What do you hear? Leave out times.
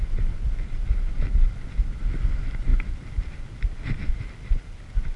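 Skis running over snow, heard through a skier's body-worn action camera: an uneven low rumble of wind and ski chatter, with scattered light clicks and knocks from skis and poles.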